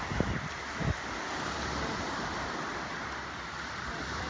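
Surf breaking and washing up a sandy beach, a steady rush of water. Wind buffets the microphone in a few low thumps during the first second or so.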